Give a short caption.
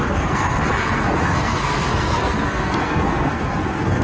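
Wind rushing over the microphone of a camera on a moving bicycle, with the steady noise of traffic on a multi-lane highway alongside.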